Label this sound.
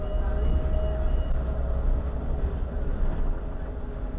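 bus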